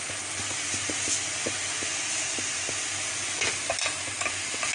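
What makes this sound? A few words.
sautéing food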